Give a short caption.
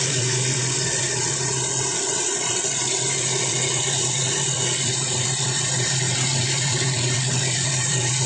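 Vertical steam engine running: a steady hiss with a low hum underneath, no clear beat.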